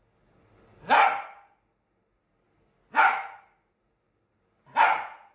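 Lhasa Apso barking three times, single barks about two seconds apart. It is demand barking: the dog is asking to play.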